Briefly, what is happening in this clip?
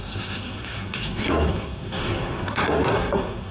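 Gloved hands handling a plastic tub and small items on a tabletop: a few sharp knocks and short scrapes.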